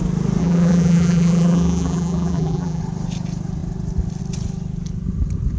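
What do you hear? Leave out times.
A motor vehicle passing on the road.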